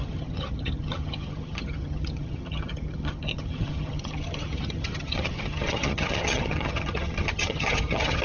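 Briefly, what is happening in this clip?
Biting and chewing a Korean fried mozzarella cheese stick close to the microphone, with small wet clicks, over a steady low hum.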